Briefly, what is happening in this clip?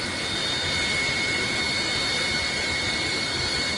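Jet airliner's engines running loud and steady at close range: a high whine of several held tones over a rushing hiss.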